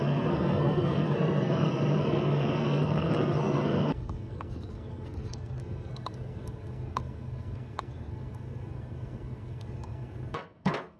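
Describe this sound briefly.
Handheld gas torch burning with a steady hiss and a low hum while it heats the cylinder head of an air-compressor-turned-Stirling-engine.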